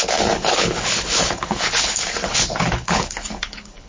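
Paper rustling and soft, irregular knocks as a book is handled and turned on a wooden table and its pages worked loose at the spine.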